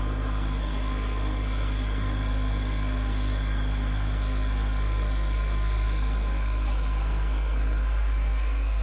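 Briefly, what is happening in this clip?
Okuma CNC mill machining a Nylotron plastic part with an end mill: a loud steady low hum of the running machine, with a few thin steady whining tones above it.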